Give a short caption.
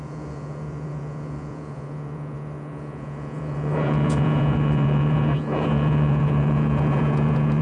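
Airbus A320 jet engine heard from inside the cabin in flight: a steady drone with a deep hum and several steady higher tones.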